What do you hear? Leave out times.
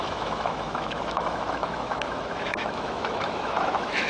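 Traffic noise from a snowy city street: a steady hiss of passing cars, with a few louder swells as vehicles go by and scattered small clicks.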